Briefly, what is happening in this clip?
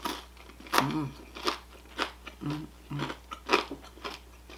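Crunchy breaded, oven-fried shrimp being bitten and chewed.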